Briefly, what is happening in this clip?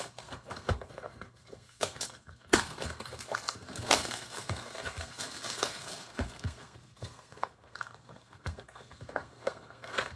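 Plastic wrapping crinkling and tearing as a sealed baseball-card hobby box is unwrapped and opened. A few light taps and clicks come first.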